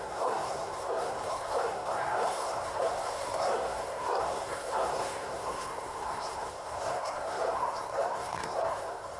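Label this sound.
dog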